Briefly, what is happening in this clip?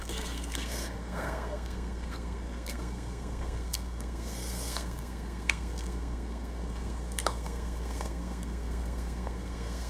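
Creamy carbonara noodles being stirred and lifted with a silicone spatula in a nonstick electric pan: soft wet squishing, with scattered light clicks of the utensils against the pan and bowl.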